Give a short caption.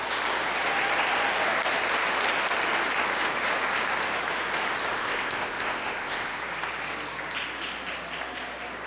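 An audience applauding.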